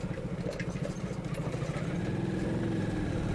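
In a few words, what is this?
motorcycle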